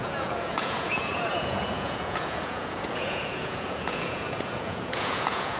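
Badminton play in a large, echoing hall: sharp racket-on-shuttlecock hits a second or two apart and shoe squeaks on the court, over steady voices and chatter from the surrounding courts.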